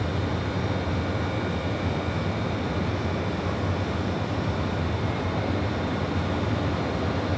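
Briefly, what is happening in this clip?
KTX-Sancheon high-speed train pulling into a station platform, its running noise growing steadily louder as it nears and draws alongside.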